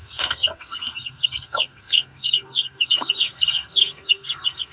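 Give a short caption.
Small birds chirping in rapid runs of short, high, falling notes over a steady high insect whine, with scattered sharp clicks and taps throughout.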